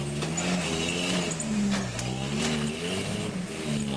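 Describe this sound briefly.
Lifted Toyota pickup's engine revving hard in repeated surges, its pitch climbing and falling several times as the truck crawls up a rock ledge under load.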